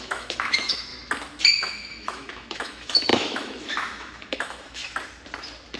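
Table tennis rally: the ball clicks sharply off the rackets and the table in quick, irregular succession, with a couple of brief high squeaks early on.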